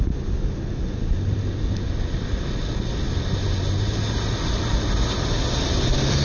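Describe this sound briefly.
Mitsubishi L200 pickup driving through a shallow river.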